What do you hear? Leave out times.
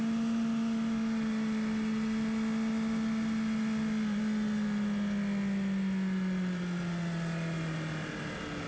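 2019 BMW S 1000 RR M Package's inline-four engine heard from on board at track speed.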